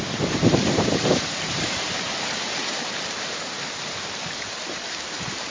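Surf washing in foaming white water over and around shoreline rocks, a steady hiss of moving water. In the first second and a half, wind buffets the microphone in low gusts.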